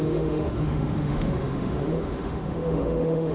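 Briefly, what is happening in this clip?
Interior sound of a MINI F56 John Cooper Works' stock 2.0-litre turbocharged four-cylinder engine driven hard at full throttle. The engine note climbs steadily in pitch and drops back at each gear change.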